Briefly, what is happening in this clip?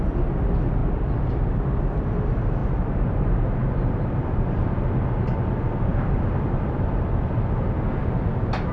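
Steady city traffic noise rising from the streets below, a low, continuous rumble with a faint tone that comes and goes and a few small clicks.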